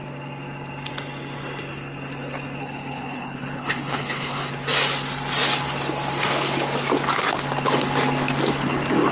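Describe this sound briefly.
Scattered footsteps, scuffs and knocks on concrete and rubble inside a small concrete air raid shelter.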